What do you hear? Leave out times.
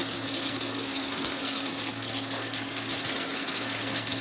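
Garlic colour sorting machine running.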